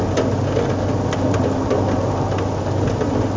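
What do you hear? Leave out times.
Steady rain, with scattered faint ticks of drops hitting the window glass over a constant low hum.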